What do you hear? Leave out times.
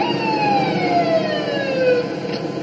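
Police car siren giving a single whoop.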